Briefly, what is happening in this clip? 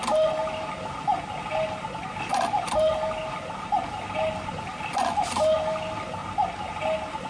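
CùCùRùKù battery quartz cuckoo clock striking.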